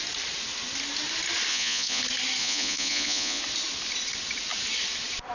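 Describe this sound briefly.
Light metallic clicks and taps of a hex key turning bolts on a disc brake caliper bracket, over a faint hiss.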